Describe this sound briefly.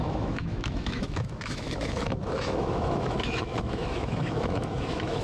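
Skateboard wheels rolling on rough concrete with a steady rumble, broken by a series of sharp clacks as the board pops and lands. The trucks grind a low metal flat bar.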